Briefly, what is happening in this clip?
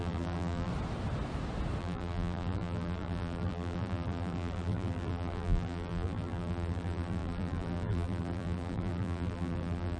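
Steady wind rushing over open ground.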